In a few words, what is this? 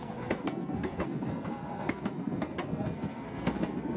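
train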